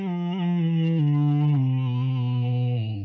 Weird animal zombie creature weird weak moaning
moaning, creature